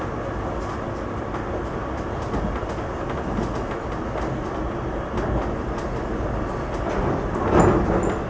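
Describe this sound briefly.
Stockholm metro train running, heard from inside the passenger car: a steady rumble of wheels on the rails.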